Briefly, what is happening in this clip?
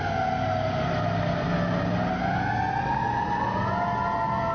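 Fire apparatus sirens wailing.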